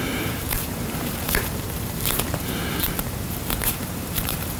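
Small scissors snipping through spun deer hair, trimming a deer-hair fly body to shape: faint, sharp snips about one every three-quarters of a second.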